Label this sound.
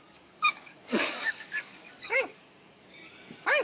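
dog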